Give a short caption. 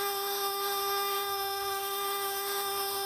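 Dremel rotary tool with a cut-off wheel running at a steady high whine.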